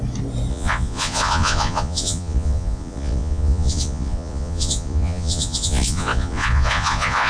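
Computer keyboard keys tapped in short irregular bursts of typing, with brief pauses between the bursts.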